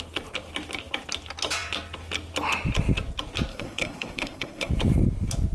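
Irregular metal clicks and ticks from a lug crimping tool being handled and tightened down, with two dull thumps about two and a half and four and a half seconds in.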